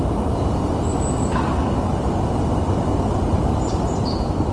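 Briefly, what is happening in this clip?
Small birds giving a few short, thin, high calls over a steady low rumble.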